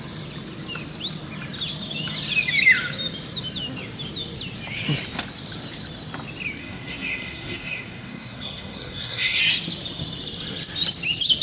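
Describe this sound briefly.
Crickets trilling in a steady high-pitched chirr that drops out now and then, with birds singing short falling whistled phrases over it.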